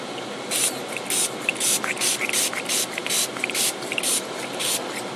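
Trigger spray bottle squirted in a quick series of about a dozen short hissing sprays, roughly three a second, starting about half a second in.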